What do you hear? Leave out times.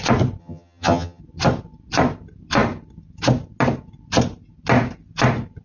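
Kitchen knife slicing spring onions on a wooden chopping board.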